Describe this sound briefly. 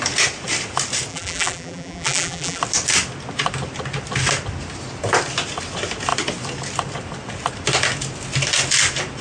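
Hands handling and fitting parts on a model steam traction engine: irregular clicks and light metallic taps as small parts are knocked and set in place.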